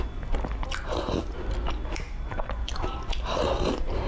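Chewing and biting a mouthful of walnut shortbread cookie in black bean and black sesame paste, with irregular sharp clicks and wet mouth sounds.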